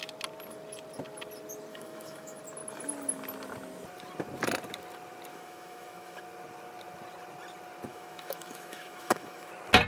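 Small clicks, clinks and rustles of hands working automotive wire: twisting stripped ends together, handling connectors and tools, and picking up a soldering iron. A few sharper clicks stand out, one about halfway and more near the end, over a faint steady hum that steps up in pitch about four seconds in.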